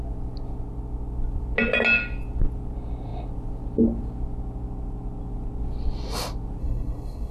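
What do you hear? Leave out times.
Light metallic clinks and taps as a piston ring and piston are handled and pushed into the bore of an aluminium cylinder block. There are about seven scattered knocks.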